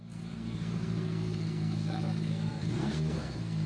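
Several car engines idling together, a steady low hum that fades in at the start, with a brief shift in pitch near the end.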